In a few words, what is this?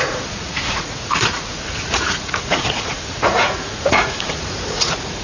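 scaffold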